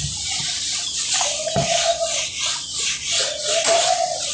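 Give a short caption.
Whiteboard duster wiping marker off a whiteboard in repeated back-and-forth strokes, several with a faint squeak.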